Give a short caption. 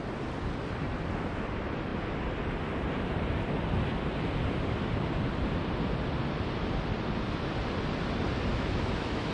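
Ocean surf breaking on a sandy beach: a steady wash of waves that swells and eases, with wind buffeting the microphone.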